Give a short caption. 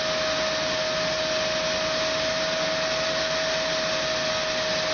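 Steady whir of a cooling fan on a Peltier cooler's heatsink.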